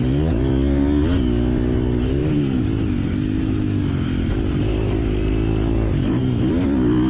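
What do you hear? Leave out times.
Husqvarna FC 250 four-stroke single-cylinder motocross bike engine running at a steady pitch.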